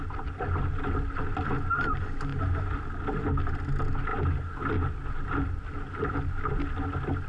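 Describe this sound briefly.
Water rushing and slapping against the hull of an RS400 sailing dinghy under way, heard from a camera mounted on the boat, with irregular knocks and a low rumble of wind on the microphone.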